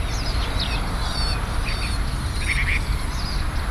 五結鄉錦眾村, Yilan County - In beware
In beware, Town, Traffic Sound, Birdsong
Sony PCM D50+ Soundman OKM II